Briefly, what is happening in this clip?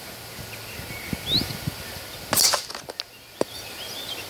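Air Arms S200 .177 PCP air rifle firing one shot.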